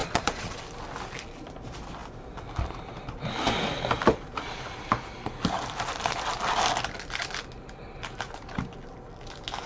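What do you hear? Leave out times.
Foil trading-card pack wrappers crinkling and a cardboard box rustling as the packs are handled and taken out of a 2020 Bowman Draft hobby box, in several short bursts with a few small clicks between.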